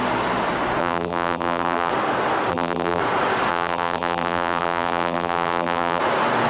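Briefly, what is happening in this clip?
Steady outdoor background noise with birds chirping now and then in short, high calls.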